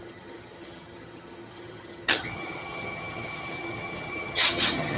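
A click, then a steady high-pitched whine, then near the end two short loud bursts of steam hissing from a tailor's steam iron, with steam hissing on after them.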